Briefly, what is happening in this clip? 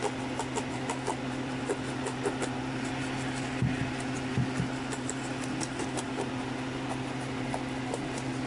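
Small brush scrubbing over a laptop's plastic casing to loosen dust: many light scratchy ticks.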